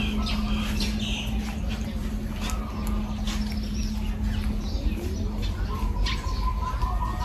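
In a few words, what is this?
birds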